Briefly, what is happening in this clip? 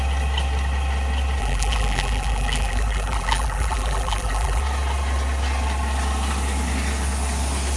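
Homemade seed cleaning and treating machine running steadily: its air blower and seed-treating auger give a constant low drone with steady whining tones above it as treated winter wheat seed flows out.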